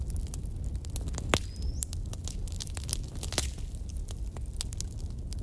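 Knife cutting through dry samosa pastry sheets on a stainless-steel plate: scattered clicks and scrapes of the blade against the metal, over a steady low rumble. A sharper click about one and a half seconds in is followed by a brief high ring.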